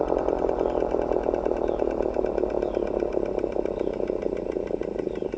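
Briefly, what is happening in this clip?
Vintage hard disk drive spinning down.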